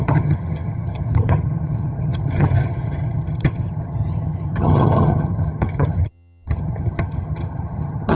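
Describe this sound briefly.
A basketball bouncing on an asphalt court in sharp single knocks.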